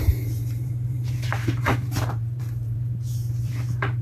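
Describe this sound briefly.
Glossy pages of a thick book being turned and handled on a wooden table: paper rustles, soft page-flip swishes and light taps.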